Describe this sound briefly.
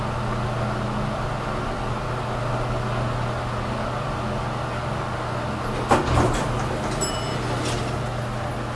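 OTIS traction elevator car running with a steady low hum.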